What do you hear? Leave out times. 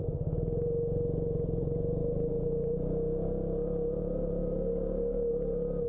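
KTM 200 Duke's single-cylinder four-stroke engine running steadily as the motorcycle is ridden along, heard from a helmet-mounted camera.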